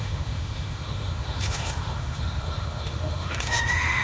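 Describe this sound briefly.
Domestic chickens clucking.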